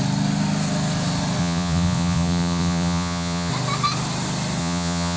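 Riding lawn mower's engine running steadily as the mower drives across the lawn.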